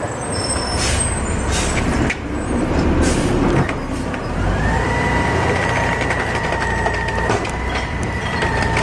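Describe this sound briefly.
Automated side-loader garbage truck emptying carts.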